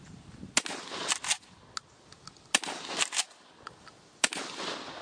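Three shots from a Remington 887 pump-action 12-gauge shotgun firing buck-and-ball shells (a one-ounce slug with six double-aught buckshot), about two seconds apart. After each of the first two shots there are two short sharp clacks as the pump is racked.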